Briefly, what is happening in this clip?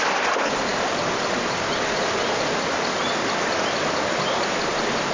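Shallow rocky stream flowing, a steady rush of water.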